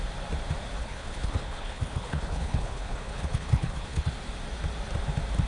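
Computer keyboard keys tapped in an irregular run of dull taps as a password is typed.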